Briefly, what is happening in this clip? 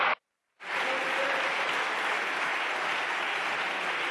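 Deputies in a parliamentary chamber applauding.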